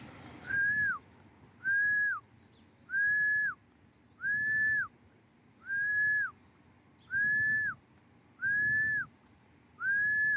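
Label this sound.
whistling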